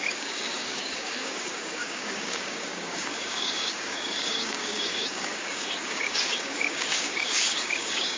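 Insects droning steadily on one high note, with faint short chirps and clicks scattered through.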